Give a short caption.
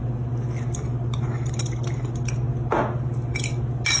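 Metal measuring spoons clinking and jangling against each other and against a ceramic bowl in several bursts of sharp clinks and rattles, as spices are scooped, tapped out and stirred. A steady low hum runs underneath.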